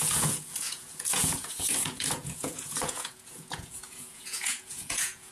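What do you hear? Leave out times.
Rummaging through a box of loose loudspeakers and parts: irregular clattering and knocking of hard objects against each other.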